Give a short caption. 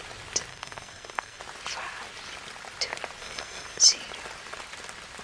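Steady rain ambience, an even hiss with scattered drop-like ticks.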